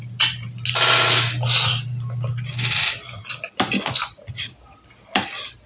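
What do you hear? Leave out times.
Close-up chewing and crunching of fried tilapia and rice eaten by hand, with wet mouth clicks and smacks.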